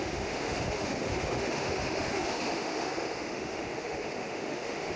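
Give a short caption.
Ocean surf breaking on the beach at night.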